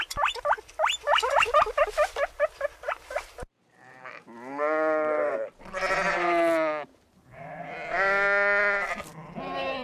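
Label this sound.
farm animals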